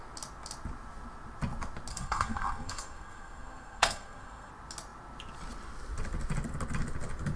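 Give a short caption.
Typing on a computer keyboard: irregular runs of key clicks.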